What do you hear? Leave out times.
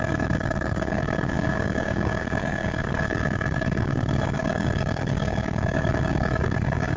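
Helicopter cabin noise from inside the cabin: the engine and rotor run loudly and steadily, with a constant high whine over a dense low rumble, as the helicopter climbs away from the ground.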